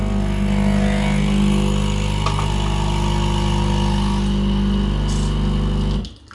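Nespresso capsule machine's pump buzzing steadily as it brews coffee into a cup, cutting off suddenly about six seconds in when the brew ends.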